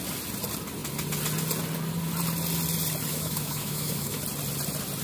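A small engine running steadily with a low, even hum that settles to one pitch a little over half a second in.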